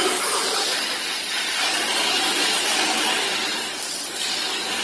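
Garden hose spraying a steady stream of water against an aluminum pontoon tube, rinsing off toilet bowl cleaner that was left to sit. The spray hisses and spatters steadily and eases slightly about four seconds in.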